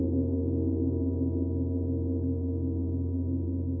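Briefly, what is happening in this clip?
Large bronze gong played with two soft-headed mallets.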